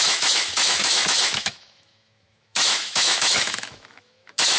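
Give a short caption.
Windham Weaponry carbon fiber AR-15 rifle fired semi-automatically in rapid strings of shots. A long string comes first.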